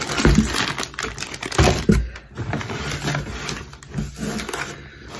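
Hands rummaging in a shipping box: irregular rustling and crackling of paper and plastic packaging as items are dug out, with a few sharper knocks.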